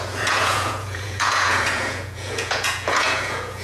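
Metal PowerBlock adjustable dumbbells knocking and clinking as they are set down on the floor and lifted again during squatting clean-and-press reps: a handful of irregular sharp knocks, the loudest about one and a half seconds in.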